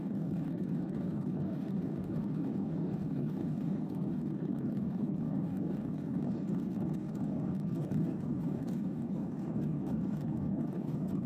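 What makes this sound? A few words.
jet engine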